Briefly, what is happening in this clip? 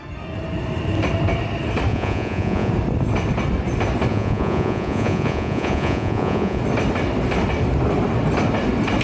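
Hankyu 1000 series electric train running along the platform, with steady wheel-on-rail noise and rapid clicking over the rail joints.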